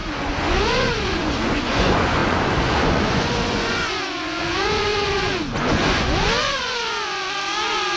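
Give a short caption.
F210 FPV quadcopter's brushless motors and propellers whining, the pitch swooping up and down again and again with the throttle, over a low rush of wind on the onboard camera's microphone.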